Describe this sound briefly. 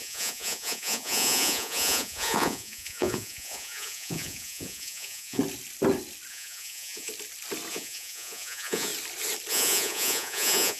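Wooden deck joist being worked into place between main joists.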